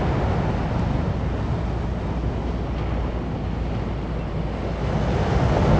南迴公路南興, Dawu Township - the waves
Sound of the waves, birds sound
Zoom H2N MS+ XY
Taitung County, Taiwan, 24 April 2018